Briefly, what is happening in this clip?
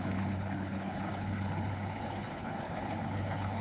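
Kubota DC-70 rice combine harvester's diesel engine and threshing machinery running steadily while harvesting, a loud mechanical drone with a deep hum.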